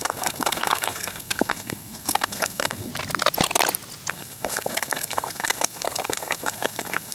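Scattered light clicks and taps of small screws and plastic parts being handled on an opened Dell E5550 laptop chassis during disassembly, irregular and quiet between.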